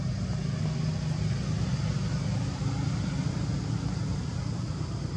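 A steady low motor drone runs under a constant high hiss, with no sudden events.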